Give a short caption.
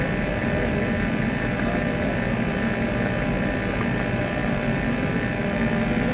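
Steady electrical hum and hiss from a badly working microphone line, with no other sound standing out.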